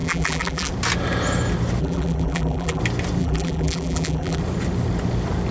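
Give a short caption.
Scattered clicks, taps and scrapes of a new transmission filter and its screws being fitted to a 44RE automatic transmission's valve body with a screwdriver.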